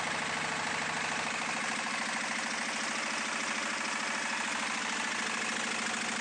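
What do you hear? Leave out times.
Diesel power generator's engine running steadily and loudly at a constant speed.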